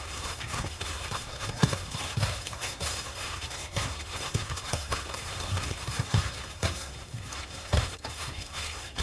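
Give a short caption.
Cubed radish being hand-mixed with chili powder and seasoning paste in a stainless steel bowl by a plastic-gloved hand.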